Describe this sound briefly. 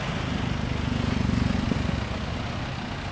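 Street traffic: motor vehicle engines running and passing one after another, swelling and fading.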